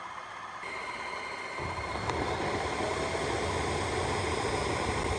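Tineco Floor One S5 Pro vacuum mop running its self-cleaning cycle in its dock, a steady motor and suction noise. A steady high whine joins about half a second in, and the sound grows louder and deeper about one and a half seconds in, then holds steady.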